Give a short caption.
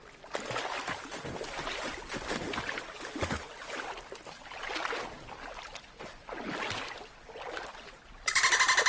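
Water splashing and surging as a killer whale thrashes and slides across a pool's shallow ledge.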